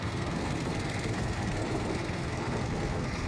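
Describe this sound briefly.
Cramer HS 450 wood chipper running steadily with nothing being fed, its small air-cooled engine and spinning chipper making a steady mechanical din.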